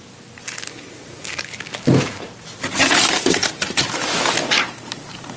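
Clear plastic packaging bag crinkling and rustling as it is handled, with a single sharp knock about two seconds in.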